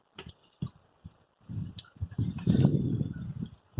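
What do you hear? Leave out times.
Spoon stirring thick, cheesy macaroni and cheese in a saucepan: irregular wet squelching.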